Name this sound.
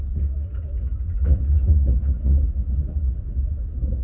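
train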